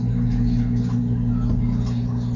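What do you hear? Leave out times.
Steady low electrical hum with a few faint ticks over it.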